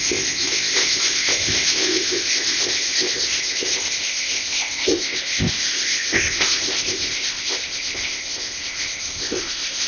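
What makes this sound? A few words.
whiteboard eraser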